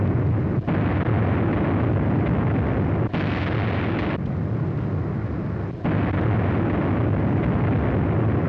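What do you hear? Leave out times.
Battleship heavy guns firing at sea on an old newsreel soundtrack: loud, continuous blast noise with no separate shots standing out, broken by several abrupt short gaps where the sound cuts.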